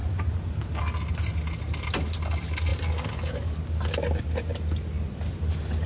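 Dishes washed by hand under a hose: water running and splashing, a sponge scrubbing, and scattered clinks and clatters of metal bowls, over a steady low hum.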